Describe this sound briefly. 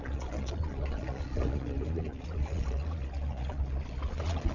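Seawater lapping and trickling against shoreline rocks over a low steady rumble.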